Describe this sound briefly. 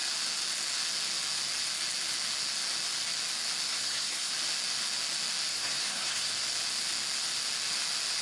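Ruhmkorff induction coil in high-voltage operation, a continuous spark discharging across its brass spark gap as a loud, steady hiss.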